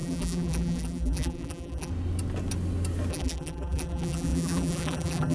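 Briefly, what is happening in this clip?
Ford pickup truck's engine heard from inside the cab as the truck pulls away.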